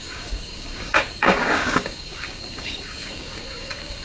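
Push broom scraping through ground feed meal on a tiled floor, two quick strokes about a second in. A faint, steady high insect trill runs behind.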